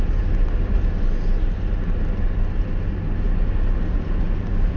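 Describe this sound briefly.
Steady low rumble of a car's engine and tyres on the road, heard from inside the moving car's cabin.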